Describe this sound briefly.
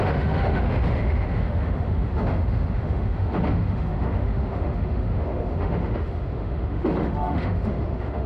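Sotetsu 20000 series electric train running along the line, heard from the driver's cab.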